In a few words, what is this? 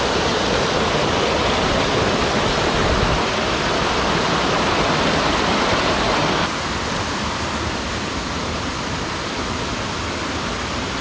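waterfall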